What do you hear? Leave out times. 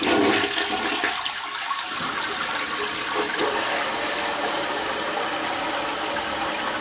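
A 1973 Gerber Mt. Vernon toilet flushed with its trip lever: a click.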